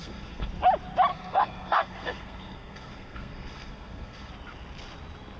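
A dog barking four times in quick succession about half a second in.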